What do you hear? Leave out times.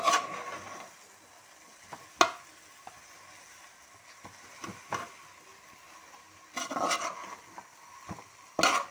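A spatula stirring chicken pieces through thick masala gravy in a pan.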